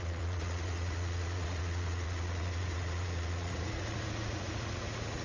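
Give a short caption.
Jet boat's 458 Chevy big-block V8 running through open headers at low speed.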